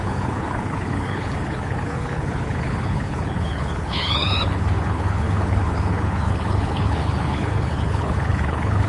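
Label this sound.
towhee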